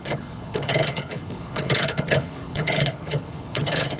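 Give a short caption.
Ratchet handle of a 2-ton scissor jack being swung back and forth to turn the jack's screw.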